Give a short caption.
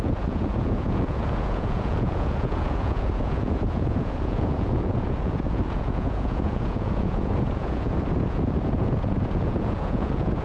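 Wind buffeting the microphone in a steady low rumble, over the rush of open sea from a moving boat.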